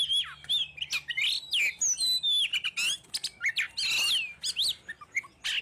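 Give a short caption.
Male oriental magpie-robin singing without a break: a fast, varied run of short whistled notes and slurs, with a few short harsh notes mixed in.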